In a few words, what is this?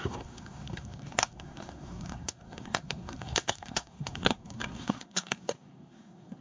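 plastic tub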